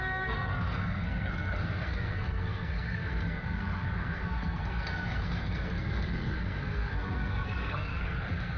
Zhongzheng Rd., Tamsui Dist., New Taipei City - temple fair
temple fair, Firecrackers sound
Tamsui District, New Taipei City, Taiwan, 16 April 2017